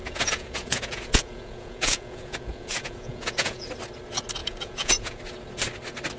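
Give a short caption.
Stick arc welding in short runs.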